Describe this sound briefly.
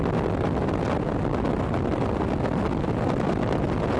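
Wind buffeting a microphone carried on a moving truck, with vehicle engine noise at speed running underneath.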